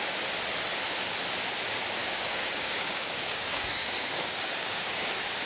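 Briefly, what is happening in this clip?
Steady rush of water from a small forest waterfall and stream.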